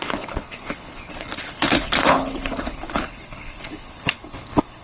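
Vinyl wrap film being handled and pressed onto a boat hull by hand: scattered light taps and rustles, with one loud crinkling burst about two seconds in.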